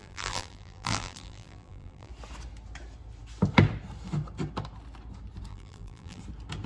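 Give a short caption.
Scattered clicks, taps and light knocks of tools and metal stock being handled on a workbench while a part is checked with calipers.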